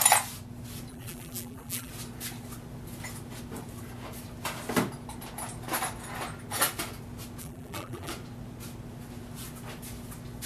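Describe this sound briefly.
Scattered clicks, knocks and metal clinks of small tools and parts being handled.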